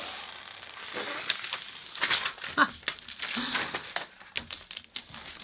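A sheet of frisket paper, a thin plastic masking film, crinkling and rustling as it is laid and smoothed by hand over a painted canvas, with uneven small crackles.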